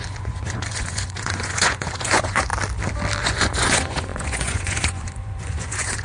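Brown paper wrapping on a cardboard box being picked at and torn open by hand: crinkling and crackling with sharp rips, the loudest a little over one and a half seconds in and about four seconds in.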